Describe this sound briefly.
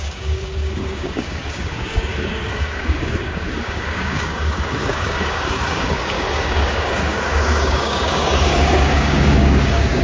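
Tractors driving past one after another, engines running with tyres on wet tarmac.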